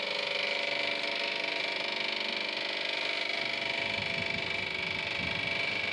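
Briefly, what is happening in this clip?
Running cutaway model of a tractor's engine and drivetrain: its sectioned pump, gears and shafts turning with a steady mechanical whir and clatter.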